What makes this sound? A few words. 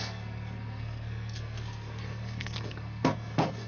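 car engine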